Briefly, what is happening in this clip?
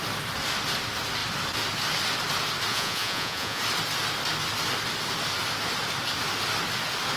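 Steady rain falling on tree foliage: an even hiss with scattered ticks of single drops.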